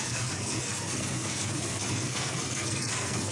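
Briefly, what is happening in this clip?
Automatic wafer biscuit packing line running: a horizontal flow-wrap packing machine and its conveyors give a steady mechanical whir over a low hum, with faint light clicking.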